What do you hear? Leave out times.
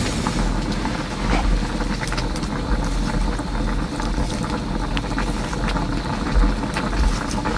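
A wood fire crackling and hissing, with a dense run of small pops and ticks.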